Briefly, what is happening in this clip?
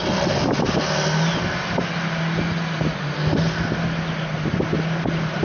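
John Deere 8330 tractor's six-cylinder diesel running steadily under load while it pulls a seedbed cultivator, heard as a steady drone under a hiss, with scattered clicks and knocks.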